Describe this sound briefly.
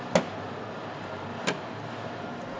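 Car assembly hall ambience.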